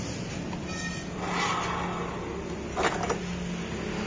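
Clutch and driven pulley assembly being lifted off a Honda Vario 125's CVT shaft: a soft scrape, then a brief metallic clatter about two and a half seconds in, over a steady low hum.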